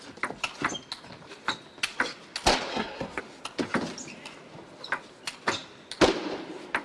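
Table tennis rally: the celluloid ball clicks in quick, uneven succession off the rubber of the bats and off the table, with two harder smacks, about three and a half seconds apart.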